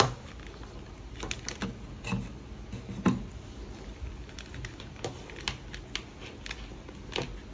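Irregular light clicks and knocks from a Braun hand blender being handled, with sharper knocks about a third of half a second in and again about three seconds in. No motor is heard running.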